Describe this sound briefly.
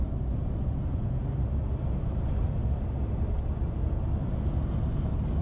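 DAF XF 530 semi-truck heard from inside the cab while driving: the PACCAR MX-13 diesel engine's steady low drone mixed with road noise.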